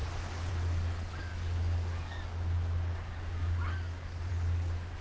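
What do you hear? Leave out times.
Ocean-wave sleep soundscape: a steady wash of surf with a constant low hum under it, and a few short bird calls scattered through it.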